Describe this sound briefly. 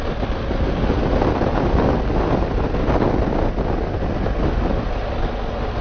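Motorcycle on the move: engine running steadily under a heavy rush of wind on the helmet microphone.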